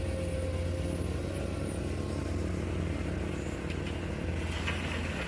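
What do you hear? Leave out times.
Komatsu hydraulic excavator's diesel engine running steadily as the machine digs and dumps gravel: a low, even drone with a thin steady whine above it.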